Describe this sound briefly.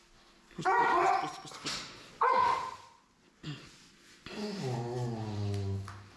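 An old, blind dog growling and barking while its matted coat is clipped.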